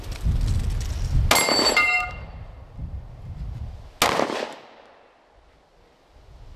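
Two 9mm pistol shots from a Canik Mete MC9, about three seconds apart, fired at a Texas Star steel target. The first is followed by the ringing clang of a steel plate being hit.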